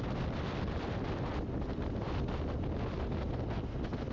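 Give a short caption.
Steady wind rushing over the microphone of a camera on a moving motorcycle at riding speed. Any engine or tyre noise is buried under it, with no clear engine note.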